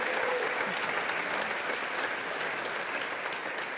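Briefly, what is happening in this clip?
Congregation clapping and cheering.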